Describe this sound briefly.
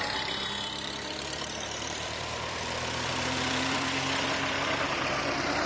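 Ford Model T four-cylinder side-valve engines running as the cars drive past one after another. The sound swells and fades as each car approaches and goes by, and it breaks off abruptly a few times.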